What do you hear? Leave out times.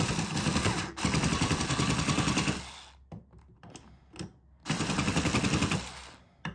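Small 3.6-watt Aprilla cordless screwdriver running in three bursts of a rapid rattling buzz.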